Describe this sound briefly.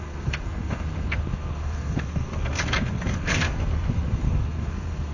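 A heavy diesel engine, most likely the tracked excavator's, running steadily with a low rumble.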